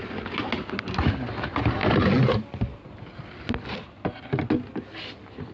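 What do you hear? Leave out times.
Cardboard toy box being handled and turned close to the microphone.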